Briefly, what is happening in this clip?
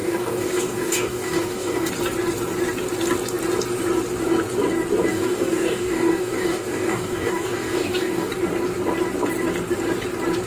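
Prestige vertical wet grinder running steadily: a constant motor hum under the wet churning of its stone rollers turning batter in the stainless steel drum.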